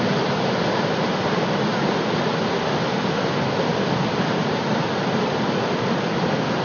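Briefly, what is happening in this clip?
Copper Falls, a waterfall plunging into a rocky gorge, with a steady, unbroken rush of falling water.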